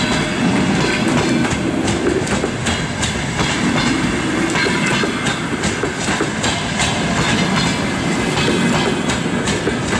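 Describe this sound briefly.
Russian passenger coaches rolling past at moderate speed, their wheels clattering over rail joints.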